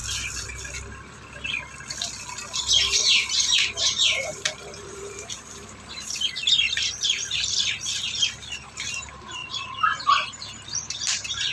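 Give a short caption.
Small birds chirping in repeated bursts of quick, high calls.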